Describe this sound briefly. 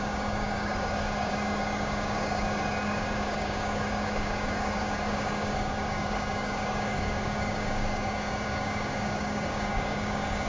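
Electric heat gun running steadily, its fan blowing hot air, with an even low hum and a faint high whine.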